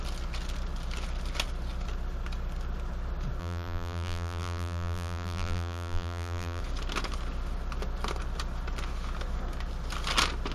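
Plastic packaging and a paper sheet being handled and unfolded: scattered crinkles and rustles, with the sharpest crackle about three-quarters of the way through. A steady low background rumble runs underneath.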